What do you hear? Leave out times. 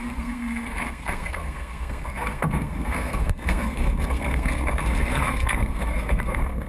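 Wind buffeting the microphone and water rushing and splashing past the bow of a Weta trimaran sailing fast.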